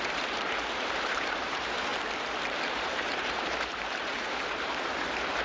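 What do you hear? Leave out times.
Steady rain falling on forest foliage, an even hiss of many drops with no single sound standing out.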